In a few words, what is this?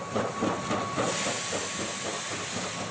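steam locomotive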